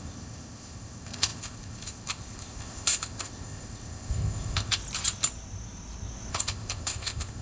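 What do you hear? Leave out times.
Sharp plastic clicks of airsoft shotgun shells being handled and pushed one at a time into the magazine tube of a Maruzen M1100-mechanism shotgun.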